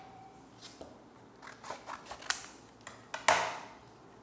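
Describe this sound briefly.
Sheets of paper and card being handled and laid down on a paper-covered board: a string of short rustles and taps.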